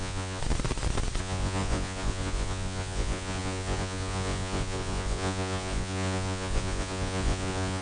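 Steady rumble and hiss of an airliner's turbofan engines and cabin air, heard from inside the passenger cabin as the plane taxis.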